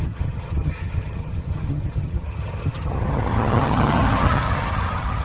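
Wind buffeting the microphone of a bike-mounted camera on a moving road bike. From about three seconds in, a car overtakes: its tyre and engine noise swells, then begins to fade as it pulls ahead.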